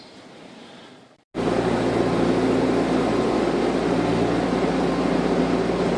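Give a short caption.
Loud, steady machine noise with a low droning hum, like a running engine or motor.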